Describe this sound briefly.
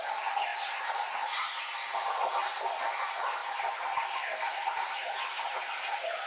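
Razorcut 45 plasma cutter with its X45 torch cutting half-inch steel plate at 45 A.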